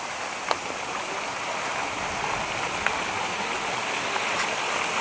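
Creek water flowing over rocks, a steady rush that grows slightly louder, with a few brief clicks.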